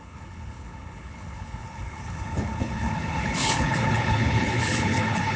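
Electric locomotive approaching and passing close by: a steady whine over a rumble of wheels on rail that grows louder, loudest about four seconds in. Two sharp clacks come as the wheels cross rail joints.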